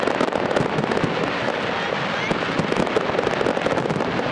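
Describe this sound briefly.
Fireworks display in a dense barrage: aerial shells bursting and crackling in rapid succession, loud and continuous with no pauses between reports.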